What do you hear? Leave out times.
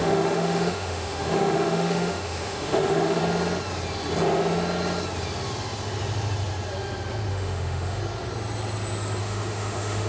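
Tatra 6x6 trial truck's diesel engine working hard at high revs under load.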